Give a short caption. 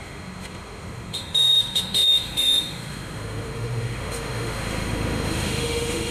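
Road traffic going by.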